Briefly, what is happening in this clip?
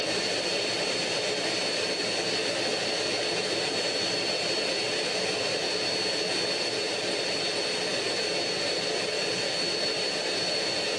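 MiG-15 jet fighter in flight heard from inside the cockpit: steady jet engine noise with a constant high whine over it.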